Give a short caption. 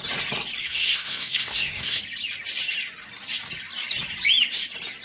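Alexandrine parakeet biting and chewing cucumber with its beak: a quick, irregular run of crisp crunching clicks, with other birds chirping at times.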